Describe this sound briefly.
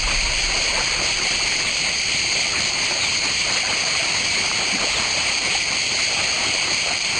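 A steady, even high-pitched hiss of outdoor ambience, unchanging in loudness throughout.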